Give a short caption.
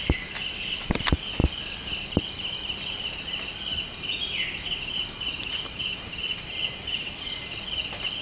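Steady outdoor insect chorus of high-pitched pulsing trills.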